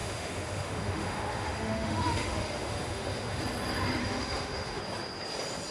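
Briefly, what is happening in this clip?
A train running on rails.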